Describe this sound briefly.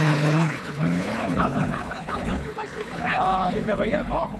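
Nissan Patrol 4x4's engine revving hard under load.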